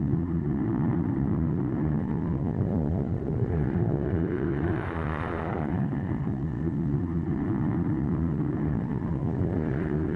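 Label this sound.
jet aircraft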